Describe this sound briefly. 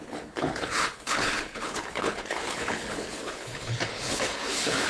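A cardboard figure box being opened by hand and its clear plastic blister tray slid out: scattered taps, knocks and scraping rustles of cardboard and plastic.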